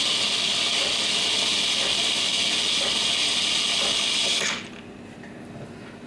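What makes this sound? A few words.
milk frother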